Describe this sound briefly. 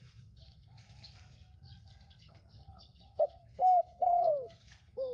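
Spotted dove cooing.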